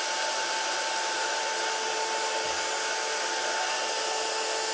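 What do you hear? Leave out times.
Parkside PALP 20-Li B2 cordless air pump running steadily, blowing air into an inflatable pool lounger: an even rush of air with a constant fan whine.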